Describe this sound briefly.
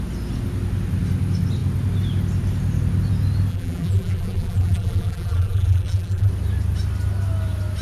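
A steady low mechanical hum with several overtones, like a running motor or engine, under a few faint short bird chirps from feeding starlings.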